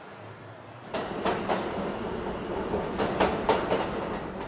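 Low hum, then about a second in a subway train comes through: a loud rumble with several sharp clacks of wheels over rail joints, easing off near the end.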